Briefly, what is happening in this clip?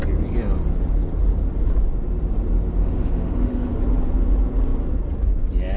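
A truck's engine and road noise heard from inside the cab: a steady low rumble as it drives along and turns onto a narrow side road.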